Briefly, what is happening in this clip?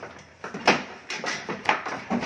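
Irregular knocks and thumps, about a dozen, as cattle shift and stamp inside a metal-sided livestock truck.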